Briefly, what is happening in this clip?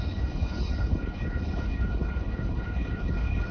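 A freight train's cars rolling past, with a steady low rumble from the wheels on the rails. A steady high ringing tone sounds over it.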